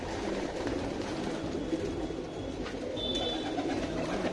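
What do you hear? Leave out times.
Many domestic pigeons cooing together, their low coos overlapping without a break, with a few sharp clicks among them.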